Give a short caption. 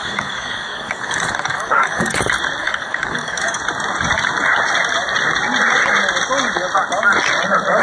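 Indistinct voices of players in the distance, mixed with scattered sharp clicks and knocks and a constant rustle from movement around the camera.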